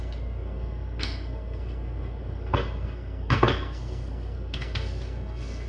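Handling noise from items being moved and set down on a tabletop: a few short knocks and rustles, the loudest about three and a half seconds in, over a steady low hum.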